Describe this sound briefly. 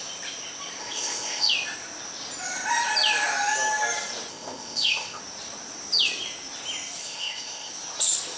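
Birds calling.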